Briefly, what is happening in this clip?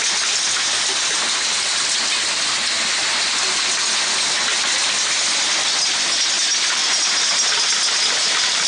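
Heavy rain with hail falling on leaves and the ground: a steady, even rush of falling water, dotted with many small sharp ticks.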